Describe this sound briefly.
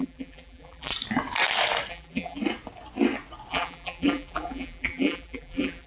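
Close-miked chewing of a mouthful of pesto cheese pizza: wet mouth smacks and small irregular clicks of the crust between the teeth.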